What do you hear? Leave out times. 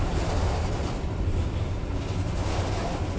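Loaded Falns iron ore hopper wagons of a freight train rolling past close by.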